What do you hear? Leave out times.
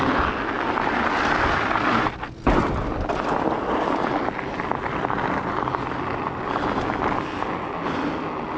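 Steady wind noise on an action camera's microphone while riding a Rocky Mountain Blizzard fat bike, with the hum of its wide knobby tyres rolling on pavement.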